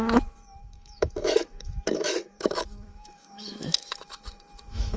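Flies buzzing, with a faint steady tone underneath and a few short scratchy noises.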